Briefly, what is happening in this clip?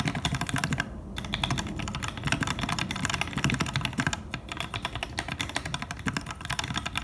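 Fast continuous typing on a Keeb.io Levinson split ortholinear mechanical keyboard fitted with lubed Gateron Yellow linear switches, an aluminium plate and GMK keycaps. It makes a dense clatter of key strokes, broken by a few short pauses.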